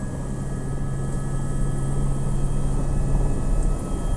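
Airbus AS350 B3 Esquilo helicopter lifting off: the turboshaft engine and rotor grow louder as takeoff power comes in, with a high whine rising slightly in pitch.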